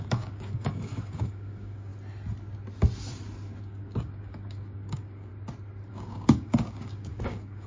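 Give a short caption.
A utility knife slitting packing tape on a cardboard box: scattered clicks and taps of the blade and cardboard.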